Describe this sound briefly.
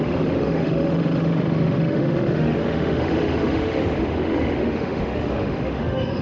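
Motorcycle riding along the road: steady engine, road and wind noise, the engine note climbing slightly.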